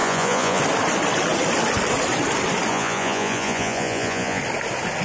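Shallow rocky stream running over stones: a steady rushing hiss of water that slowly grows quieter.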